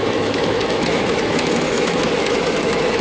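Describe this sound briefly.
Garden-railway model high-speed train running along the track: a steady motor and gear hum with light clicking of the wheels on the rails.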